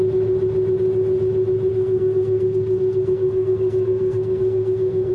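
Steady drone inside a Boeing 767-300 airliner cabin on the ground: one constant mid-pitched hum over a low rumble, unchanging throughout.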